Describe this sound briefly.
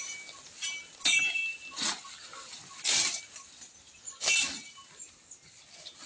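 Footsteps crunching through dry leaf litter and snapping twigs on an overgrown bush path.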